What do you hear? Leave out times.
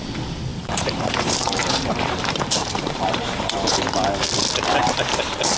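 A tan combat boot being laced up by hand: irregular rustles and sharp clicks as the laces are pulled through the eyelets and drawn tight.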